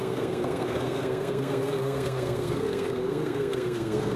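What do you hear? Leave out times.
Polaris 850 two-stroke snowmobile engine, fitted with an aftermarket GGB exhaust, running steadily just after starting.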